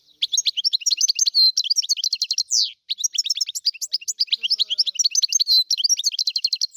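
European goldfinch singing: fast runs of bright, twittering high notes, broken by a short pause about two and a half seconds in, with a drawn-out slurred note before the pause and another near the end.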